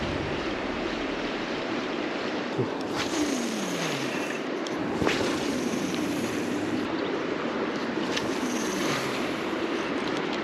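Mountain river rushing steadily, a constant even hiss of flowing water, with a few faint clicks over it.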